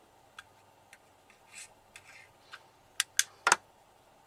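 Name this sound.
handling noise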